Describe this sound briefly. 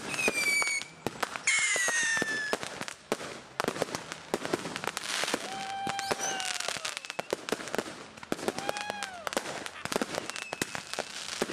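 Fireworks going off in a dense, continuous run of bangs and crackles, with no real pause.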